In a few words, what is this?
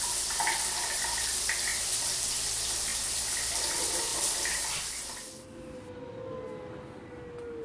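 shower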